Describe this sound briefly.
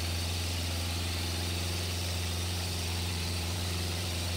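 Sonalika 750 tractor's diesel engine running hard under heavy load while dragging an 18-disc harrow through soil.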